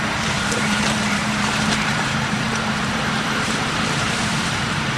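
A steady low motor hum under a constant hiss, with a few faint ticks.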